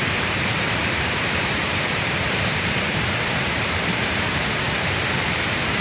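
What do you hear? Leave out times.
High-volume waterfall, several streams plunging into a churning pool.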